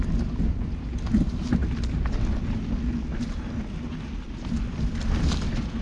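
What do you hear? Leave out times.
Mountain bike rolling over a leaf-strewn dirt trail, picked up by a camera on the handlebar: a steady low rumble of tyres and frame vibration, with scattered sharp clicks and rattles as the bike hits bumps.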